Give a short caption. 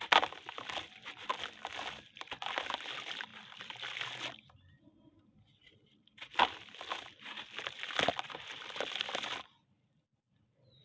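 A water-soaked slab of sun-dried red dirt (red brick soil and sand) crunching and crackling as hands squeeze and crumble it in a tub of water.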